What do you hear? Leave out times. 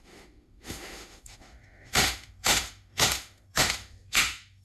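Hammer blows on a smashed LG Nexus phone.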